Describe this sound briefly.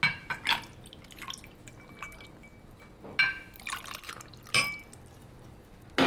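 Whisky poured from a bottle over ice into two glass tumblers, with a series of glass clinks and knocks as the glasses, ice and bottle are handled on the bar.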